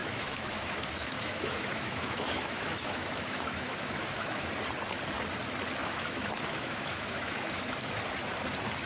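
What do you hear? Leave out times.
Beef steak sizzling on a fire-heated river stone: a steady hiss with scattered crackles and pops.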